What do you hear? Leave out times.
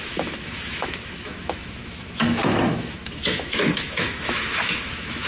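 Footsteps in a hallway: three separate steps.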